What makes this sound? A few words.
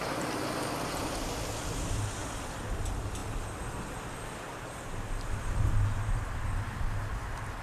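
car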